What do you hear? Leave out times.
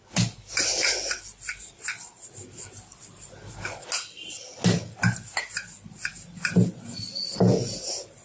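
Wooden rolling pin rolling out a disc of maida dough on a round board: rubbing as the pin rolls, with irregular knocks of wood against the board as the pin is set down and lifted and the dough is turned.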